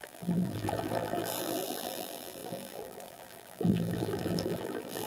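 A scuba diver breathing through a regulator underwater. Exhaled bubbles gurgle in two bursts, about half a second in and again about three and a half seconds in, and each is followed by a high hiss.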